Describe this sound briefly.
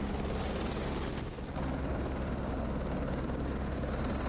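Helicopter running close by with its rotor turning, loud and steady.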